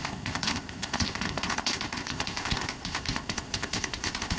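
Rapid computer keyboard typing, a quick run of key clicks with a brief pause about half a second in, used as the sound of text being typed on screen.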